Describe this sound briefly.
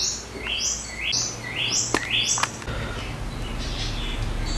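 A bird chirping.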